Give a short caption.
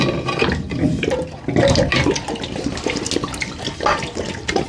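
A new Amtrol expansion tank being screwed by hand onto the boiler's fitting: a series of knocks and rubs as the steel tank is turned and gripped, with hot system water dripping and splashing from the fitting.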